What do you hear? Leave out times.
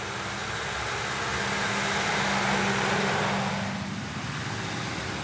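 Steam locomotive working steadily, its exhaust chuffing in an even beat over hissing steam.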